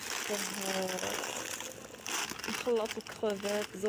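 Thin plastic food packaging crinkling as bags of frozen rice are handled, with a sharp rustle about halfway. A woman's voice speaks in short bursts.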